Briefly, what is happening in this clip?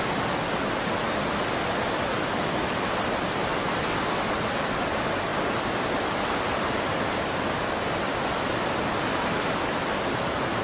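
Tsunami floodwater rushing: a loud, steady rush of noise without let-up.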